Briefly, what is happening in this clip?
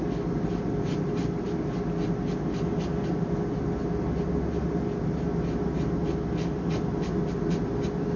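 Paintbrush bristles stroking and dabbing across wet watercolor paper: a run of small scratchy ticks over a steady low hum.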